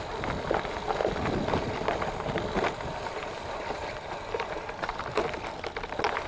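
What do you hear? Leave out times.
Mountain bike riding down a rough forest dirt trail: steady tyre noise on dirt, broken by frequent sharp knocks and rattles as the bike goes over roots and stones.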